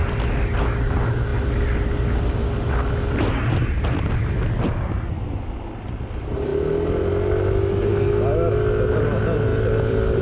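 Yamaha NMAX 155 scooter riding along as it slows down, its engine drone under heavy wind rushing over the action camera's built-in microphone.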